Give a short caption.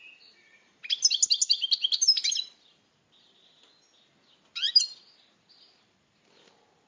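Caged European goldfinch singing.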